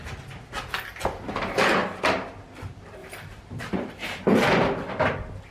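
A wooden storage-unit door and its lock being handled: a run of clicks, knocks and thuds, with the loudest clatter just under four and a half seconds in.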